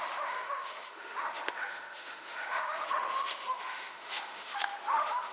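Hunting laika dogs barking repeatedly and steadily, several barks overlapping: a laika's bay at found game, here a marten hunt.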